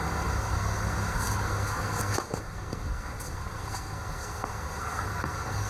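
Tennis racket striking a ball once, a sharp loud pop about two and a half seconds in. Two fainter knocks follow near the end, over a steady background rumble.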